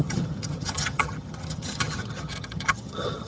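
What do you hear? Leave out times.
Small wrench turning the 8 mm bolts on a Warn winch's plastic solenoid cover.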